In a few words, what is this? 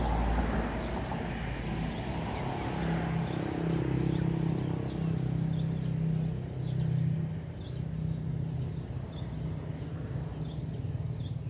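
vehicle engine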